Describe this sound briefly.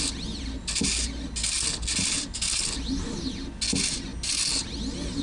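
midTbot ESP32 pen plotter at work.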